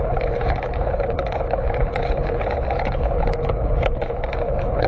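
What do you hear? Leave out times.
Steady wind and tyre noise of a moving bicycle, picked up by a GoPro on the bike's stem.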